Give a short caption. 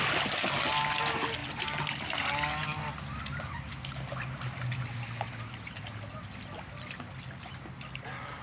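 Muscovy ducks splashing and dabbling in shallow water, with water trickling.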